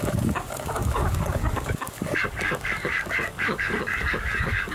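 A flock of Icelandic chickens clucking and calling, with a run of quick repeated calls from about halfway through.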